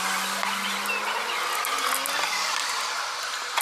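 A few sharp clicks and taps from hands working on small parts, over a steady high hiss, with the loudest click near the end.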